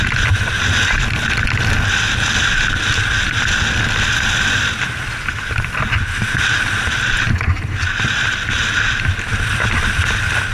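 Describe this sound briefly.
Mountain bike running fast down a rocky gravel singletrack: tyres crunching over loose stones and the bike frame clattering over bumps, under a constant rush of wind buffeting the microphone, with a steady high buzz throughout.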